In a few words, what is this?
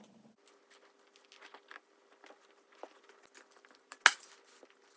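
staple gun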